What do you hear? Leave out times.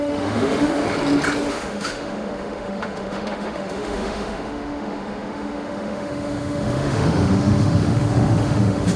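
Underground mechanical bicycle-parking machine running as it carries a bicycle through its storage: a steady motor hum with a whine, and a few clicks and clanks from the mechanism.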